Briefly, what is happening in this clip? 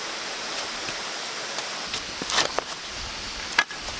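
Shovel and hoe digging into loose soil.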